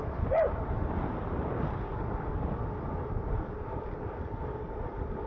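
A dog barking twice in the first second, the second bark the loudest, followed by steady low wind rush on the microphone of a bicycle-mounted action camera while riding.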